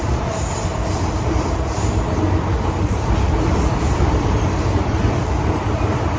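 Cabin noise of a Metro-Cammell M-Train, the MTR's modernised first-generation DC electric train, running between stations: a loud, steady low rumble of wheels and running gear.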